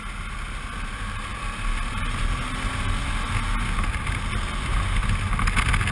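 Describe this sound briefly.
Suzuki V-Strom 650's V-twin engine running under way, with wind rushing over the microphone.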